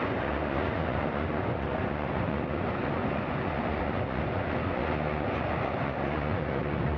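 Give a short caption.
US Air Force C-17 Globemaster III's four turbofan engines running on the runway: a loud, steady jet noise with a deep low rumble, unchanging throughout.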